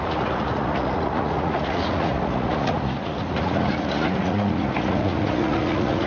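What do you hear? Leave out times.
High-reach demolition excavator breaking up a reinforced-concrete building with its hydraulic jaws: a steady din of crushing concrete and clattering, falling rubble over the diesel engine.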